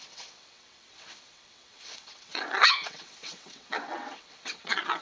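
Chihuahua puppy barking in play: a loud, pitch-bending yip about halfway through, then a quick run of shorter barks near the end.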